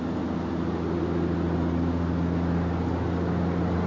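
Car engine and road noise: a steady low hum, getting slowly louder.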